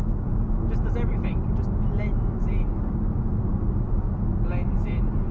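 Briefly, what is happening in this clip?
Cabin noise of a Mk7 Volkswagen Golf R with its 2.0-litre turbocharged four-cylinder, driving at a steady pace: a constant low engine and road rumble with no sharp revving.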